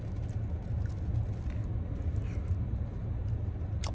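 Steady low rumble inside a car's cabin, with faint mouth sounds of eating noodles and a sharp click about four seconds in.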